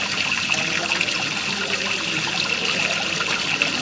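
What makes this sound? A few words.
water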